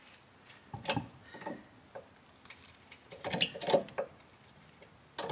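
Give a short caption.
Handling noises from a car wheel being worked back onto its hub.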